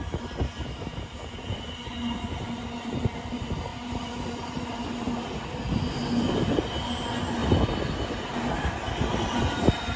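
Container wagons of a freight train rolling past at speed: a continuous wheel-on-rail rumble with irregular sharp clicks as the wheels cross rail joints, and one louder click near the end.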